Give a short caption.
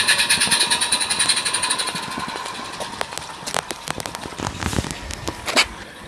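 Model railway coach wheels clicking rapidly and evenly over the rail joints, with a metallic ringing, as the train crosses a metal girder bridge.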